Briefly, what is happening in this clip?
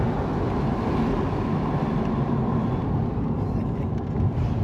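Cabin sound of an electric Porsche 924, converted with Nissan LEAF drive parts, cruising along a road: a steady low rumble of tyre and wind noise.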